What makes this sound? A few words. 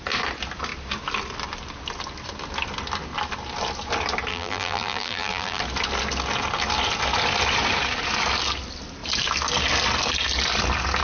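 pouring water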